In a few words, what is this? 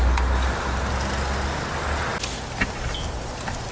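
vehicle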